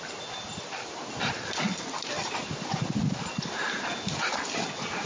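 Two dogs, a golden retriever and a black dog, tussling over a plush toy, with faint scattered whimpers and short sounds between them.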